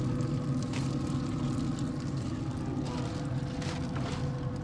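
Steady mechanical hum of a Traeger pellet grill's fan running, with aluminum foil crinkling briefly about a second in and again near the end.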